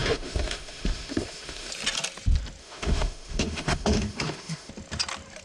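Footsteps and irregular knocks and thumps on a bass boat's deck as the landing net is grabbed and handled while a hooked fish is fought; there are two louder knocks, about two and three and a half seconds in.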